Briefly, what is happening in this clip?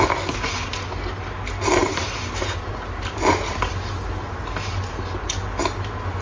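Someone slurping instant rice noodles and broth from a paper cup: a series of short, separate slurps and sips.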